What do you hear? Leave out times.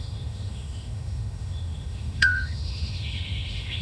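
Birds chirping over a steady low rumble of outdoor ambience.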